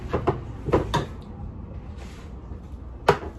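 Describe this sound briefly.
A utensil knocking and scraping against a baking pan while shredded chicken and cream cheese are mixed: about ten short, sharp clicks at irregular intervals, in two clusters.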